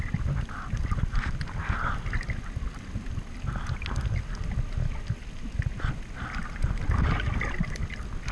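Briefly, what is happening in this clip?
Muffled underwater sound of moving water just below the surface: a constant low churning rumble with scattered faint clicks and gurgles.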